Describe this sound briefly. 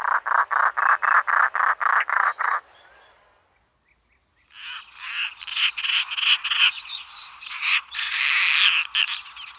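European roller calling.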